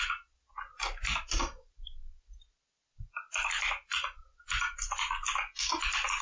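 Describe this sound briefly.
Computer keyboard typing in quick bursts of keystrokes.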